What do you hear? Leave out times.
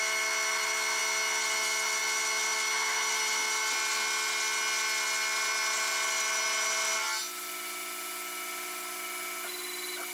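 Taig CNC micro mill's single-flute 6 mm end mill cutting aluminium, a steady whine with many high tones.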